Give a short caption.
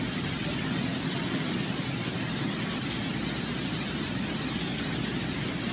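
Heavy rain and floodwater on a flooded street making a steady, loud rushing hiss.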